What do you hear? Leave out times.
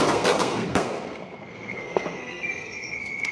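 Fireworks going off: a string of sharp bangs with crackling between them.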